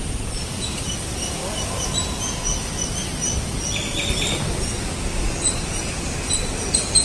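Birds chirping outdoors, short high calls repeating throughout, with a quicker flurry of calls about three and a half seconds in and again near the end, over a low steady rumble.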